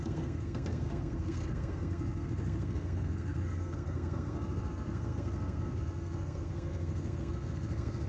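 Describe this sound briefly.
Speedboat engine running at speed, with wind and water rushing past the hull.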